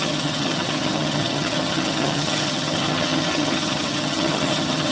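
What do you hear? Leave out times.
Electric arc welding.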